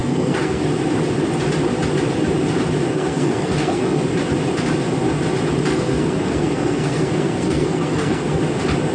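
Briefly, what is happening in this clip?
Candy Grand'O Vita 7 kg front-loading washing machine tumbling a half load through rinse water: a steady churning rumble with frequent light irregular clicks.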